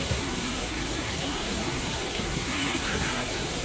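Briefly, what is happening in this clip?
Floodwater from the overflowing Khadakwasla Dam rushing over a stepped weir, a loud steady rush of churning water.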